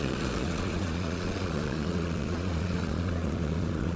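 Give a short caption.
A motor boat's engine running at a steady low hum on the river.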